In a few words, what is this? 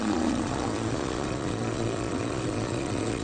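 power drill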